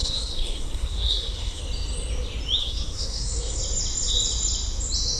Eurasian Blackcap solo. Common Chiffchaff announcing bad weather (the repetitive toui ? toui ? toui ?)